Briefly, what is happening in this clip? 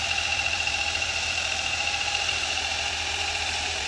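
Swaraj 963 FE tractor engine working under load, pulling a super seeder whose rotor is working through paddy stubble.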